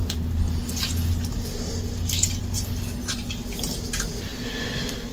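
Half a lemon squeezed by hand over a plastic bowl: faint squishing of the fruit and juice dripping into the bowl, with a few soft ticks.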